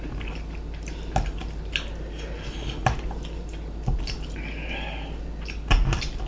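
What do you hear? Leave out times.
Close-miked chewing and biting of food, with many short clicks of chopsticks against ceramic side-dish bowls scattered throughout.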